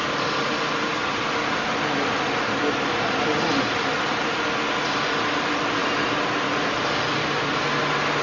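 Reverse-twist hexagonal wire mesh weaving machine running: a steady mechanical noise with a low hum underneath.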